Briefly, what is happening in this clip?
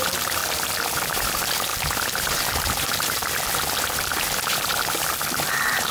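Fish curry broth bubbling in a steel pan on the stove: a steady crackle of many small popping bubbles.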